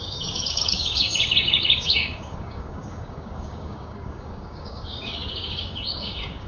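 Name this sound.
bird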